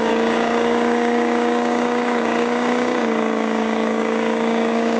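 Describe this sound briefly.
Lifted Ford Super Duty pickup's diesel engine revving up and held at high revs through a burnout, the rear tyres spinning on the pavement.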